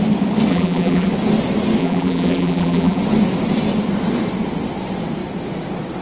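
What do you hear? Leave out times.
London Underground train running past on the surface tracks, a loud steady rumble of wheels on rail.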